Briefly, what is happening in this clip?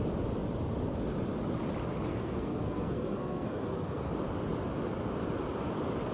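Ocean surf breaking and washing up the beach in a steady rush that swells louder a few times as waves come in, with wind rumbling on the microphone.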